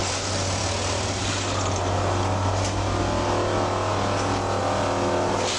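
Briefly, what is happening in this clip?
Plasser 09-3X track tamping machine at work: its engine and machinery run steadily with a deep hum.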